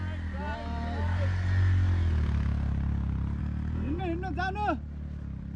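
A motorcycle engine running at low revs as the bike passes close by on a rough gravel road, loudest about one and a half seconds in. A person's voice calls out over it twice.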